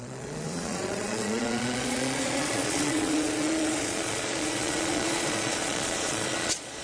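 Sirena water-based vacuum cleaner running as a blower, its exhaust air pushed through the hose to inflate a balloon. The motor spins up with a rising whine that climbs slowly for several seconds and then holds steady over a rush of air. About six seconds in, a brief click sounds and the whine drops away while the air noise continues.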